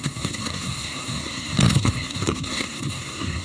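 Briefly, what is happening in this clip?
Homemade germanium-transistor FM receiver with a low intermediate frequency, heard through an external amplifier, hissing and crackling with static as its tuning knob is turned between stations, with faint fragments of broadcast.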